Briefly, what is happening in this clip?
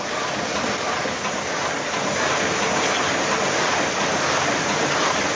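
1981 Bobst SP 102 E flatbed die-cutting press running in production.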